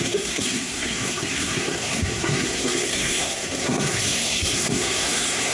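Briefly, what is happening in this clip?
Tap water running into a sink and splashing over a vacuum cleaner's soft roller brush as it is rinsed by hand.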